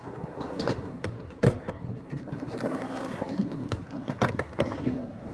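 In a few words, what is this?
skateboard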